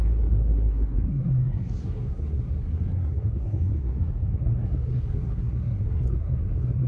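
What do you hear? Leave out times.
Car driving on a snow-covered road, heard from inside the cabin: a steady low rumble of engine and tyres.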